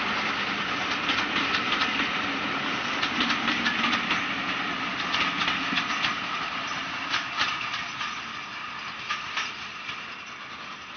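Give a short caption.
LNER V2 2-6-2 steam locomotive No. 60800 'Green Arrow' passing at speed with a train of coaches.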